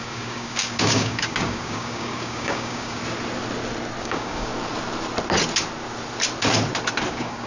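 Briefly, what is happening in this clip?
Steady low electric hum from a running motor, with scattered sharp knocks and clacks as hard candy rope and tools are handled on the worktable, about ten in the first two-thirds and none after.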